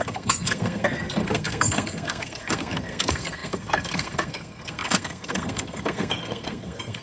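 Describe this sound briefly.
Many irregular, overlapping knocks and clicks mixed with short metallic pings, dense throughout.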